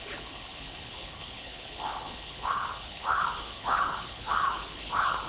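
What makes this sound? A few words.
toucan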